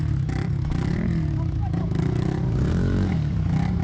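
Motorcycle engines revving unevenly at low speed as the bikes labour over rocks, with the pitch rising for a moment about three seconds in. Stones clatter and scrape under the tyres.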